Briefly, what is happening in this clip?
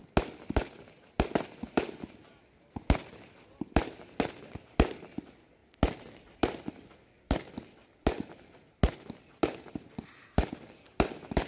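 Da Wei Detonator 196-shot compound firework cake firing a steady run of shots.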